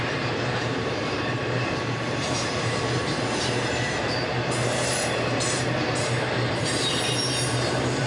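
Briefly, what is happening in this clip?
Freight train of flatcars carrying highway trailers rolling past at speed: a steady rumble of wheels on rail.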